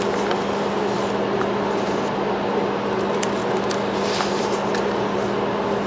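Vintage paper documents being handled: a few light taps and a brief rustle in the second half as sheets are lifted and laid down, over a steady low hum.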